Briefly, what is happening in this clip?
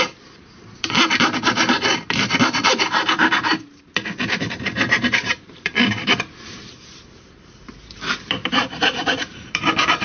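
A rasp filing the edges of an aluminium Vespa PX engine case half, rounding off the sealing edges.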